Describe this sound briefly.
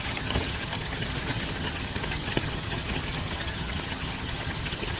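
Steady rain falling, an even hiss with scattered drops ticking.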